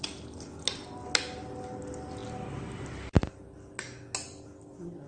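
Metal spoon clicking and clinking against a glass soup bowl, a few light taps spread through, with one louder knock about three seconds in.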